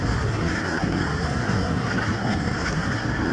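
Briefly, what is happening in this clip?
Steady rush of wind on the microphone and road noise from a moving motorcycle at cruising speed, with the engine running beneath it.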